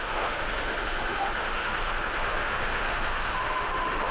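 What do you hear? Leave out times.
Town-square ambience: the chatter of many people talking at a distance, with no single voice standing out.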